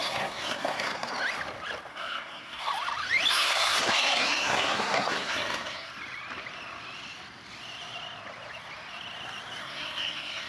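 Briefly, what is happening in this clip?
Electric RC trucks (a Traxxas Slash 4x4 and an Associated RC10T4.1) racing on dirt: the high whine of their motors repeatedly rises and falls as they accelerate and slow.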